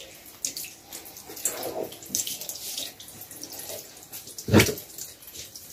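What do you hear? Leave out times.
Rubber-bladed sink squeegee wiping water across a stainless steel drainboard: faint wet swishes and drips.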